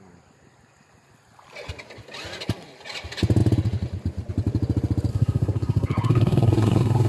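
Small Honda motorcycle engine starting about halfway through with a sudden catch, then running with a rapid steady beat that grows louder.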